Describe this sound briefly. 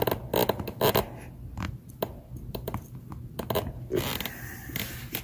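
Irregular scraping and light clicks of a metal tool being worked at a water pump cover to pry it off the housing, where the gasket is stuck.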